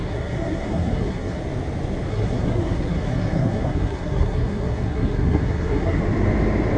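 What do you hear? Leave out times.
Steady rumble of wind and city traffic picked up by a helmet-mounted camera on a moving bicycle.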